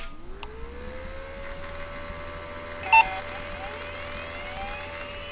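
A couple of clicks, then a motor whine that rises in pitch for about a second and holds steady over a low rumble, with a short beep near the middle.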